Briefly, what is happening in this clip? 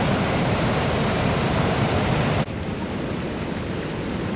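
Floodwater rushing over a mill dam spillway and churning below it, a steady loud rush of falling water.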